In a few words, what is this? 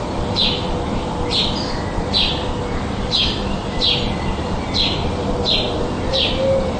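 animal chirp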